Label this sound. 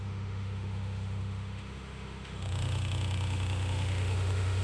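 tractor engine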